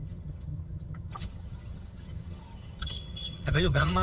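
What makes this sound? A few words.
car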